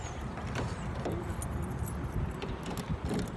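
Low, uneven rumble of wind and handling on a handheld phone's microphone outdoors, with a few sharp clicks.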